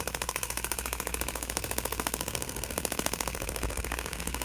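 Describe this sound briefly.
Radial shockwave therapy handpiece firing a rapid, even train of sharp clicks as its applicator is pressed onto scar tissue on the forearm, delivering pulses to the scar.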